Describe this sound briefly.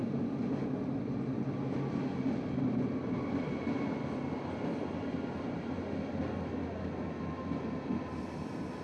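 Ride inside a Bernese Oberland Bahn electric train: steady rumble of wheels on the rails, with the motor whine sliding down in pitch as the train slows for its stop.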